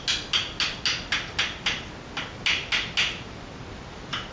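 Wooden wedges being tapped into place between kayak building forms: a run of light, quick taps, about four a second, pausing about three seconds in and resuming near the end.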